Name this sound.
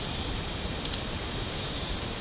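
computer mouse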